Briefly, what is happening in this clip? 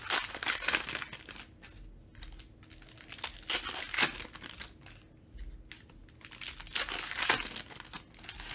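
Foil trading-card pack wrappers crinkling and tearing as they are ripped open by hand, in repeated bursts.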